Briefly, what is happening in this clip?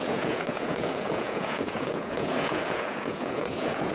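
Many fireworks going off at once: aerial shells bursting in a dense, unbroken string of bangs and crackles.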